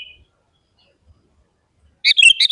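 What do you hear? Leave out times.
Sooty-headed bulbul (kutilang) singing loudly.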